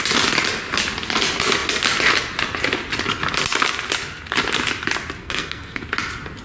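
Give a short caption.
Small clear plastic bag crinkling and crackling in the hands as a wired pushbutton switch is unwrapped from it.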